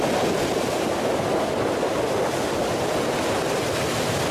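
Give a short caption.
Surf breaking and washing up onto a pebble beach, a continuous rushing sound, with wind buffeting the microphone.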